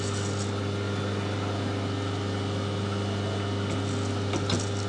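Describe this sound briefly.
Metal lathe running with a steady hum while a taper is turned on a stainless-steel air-rifle cocking lever with the compound slide. A few light metallic clicks and ticks from the tool, swarf and handles come through it.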